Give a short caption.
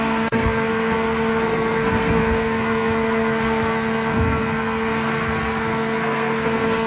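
A workshop machine's electric motor running at a steady speed with a constant, even hum, with faint ticks and brief scraping now and then.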